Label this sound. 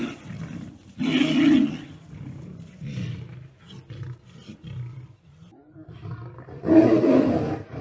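big cat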